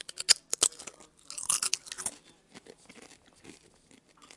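Close-up crunching and chewing of a red spicy tortilla chip held up to an earbud microphone: sharp crisp cracks as it is bitten in the first second, a louder crunch about two seconds in, then softer chewing.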